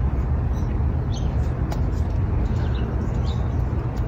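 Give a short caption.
Tree squirrel alarm calling.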